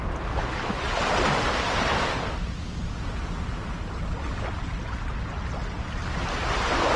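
Gentle waves washing up onto a sandy beach: two small breakers swell and hiss up the sand and fade, one a little after half a second in and a louder one near the end, over a steady low rumble.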